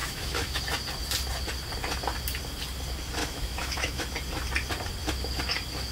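Close chewing of fresh leafy food: soft, irregular wet mouth clicks and small crunches, mixed with the light rustle of leaves being picked and torn by hand.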